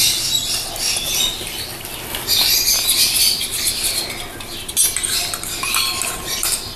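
Baby bird making faint, squeaky begging chirps while being hand-fed formula from a syringe, with a few light clicks in the second half.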